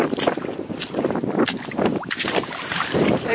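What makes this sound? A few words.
wind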